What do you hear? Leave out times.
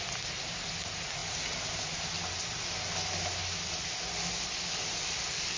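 Steady hissing background noise with a low hum underneath and no distinct events.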